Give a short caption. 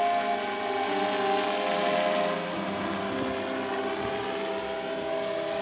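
Large radio-controlled scale model helicopter flying close by: a steady motor whine with rotor whir, the pitch drifting slightly.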